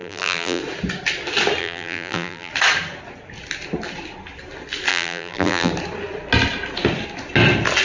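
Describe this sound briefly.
Several people eating fuchka (pani puri): irregular crunches and cracks as the crisp puffed shells are broken and bitten, with chewing and small clinks of dishes.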